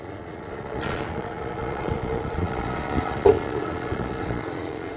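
Oven fan humming steadily through the open oven door as a metal baking tray is put in, with a sharp knock of the tray against the rack about three and a half seconds in and another knock near the end.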